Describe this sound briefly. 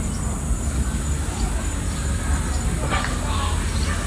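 Outdoor pond-side ambience: a steady high insect drone over a low rumble, with faint distant calls now and then.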